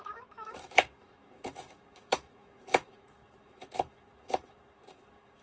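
Chef's knife chopping a red onion on a plastic cutting board: six sharp knocks of the blade striking the board, spaced about half a second to a second apart.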